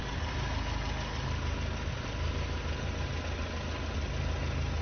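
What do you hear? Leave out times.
Land Rover Series 3's 2.25-litre four-cylinder petrol engine with a Weber carburettor idling steadily under an open bonnet.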